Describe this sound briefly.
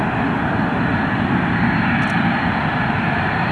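Boeing 767 airliner's twin turbofan engines on final approach: a rushing jet noise with a steady high whine, growing louder as the plane nears.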